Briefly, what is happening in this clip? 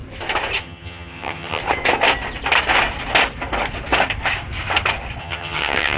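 Scissors cutting through a thin, rusty galvanised-iron sheet, in several bursts of rapid crunching snips with short pauses between.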